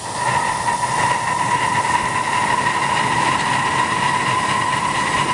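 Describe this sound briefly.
Live-steam scale Climax geared locomotive.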